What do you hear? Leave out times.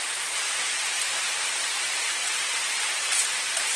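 Steady rushing of a river close by.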